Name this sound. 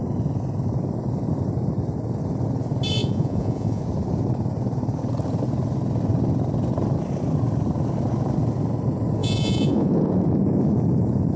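vehicle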